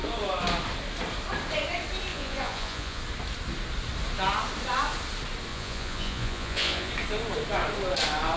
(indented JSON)
{
  "title": "Futai St., Taishan Dist., New Taipei City - walking in the Street",
  "date": "2017-05-06 05:37:00",
  "description": "bird sound, Traffic sound, Preparing for market operation, Traditional market",
  "latitude": "25.06",
  "longitude": "121.43",
  "altitude": "13",
  "timezone": "Asia/Taipei"
}